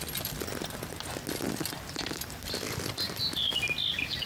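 Horse-drawn plough working stony soil: scattered crunching and scraping of earth and stones with the horse's steps, densest about one and a half seconds in. A bird chirps several times in the second half.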